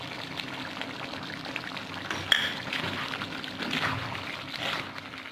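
Chicken in a watery, oily masala gravy bubbling and sizzling in a kadai on medium flame, with a ladle stirring through it. There is one sharp knock about two and a half seconds in, and the sound fades near the end.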